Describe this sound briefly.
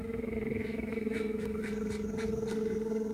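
A steady motor drone holding one pitch throughout, with a few faint ticks over it.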